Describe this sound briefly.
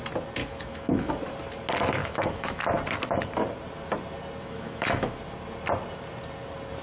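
Pool balls clacking against one another and rolling on a pool table: scattered sharp knocks, some single and some in quick clusters.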